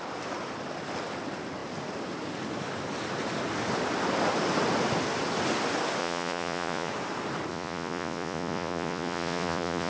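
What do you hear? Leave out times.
Ocean surf.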